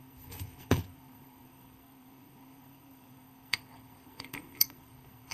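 Flat steel hub wrench handled and fitted over a bicycle hub's threaded axle and locknut: a duller knock about half a second in, then a few short, ringing metal clinks and clicks.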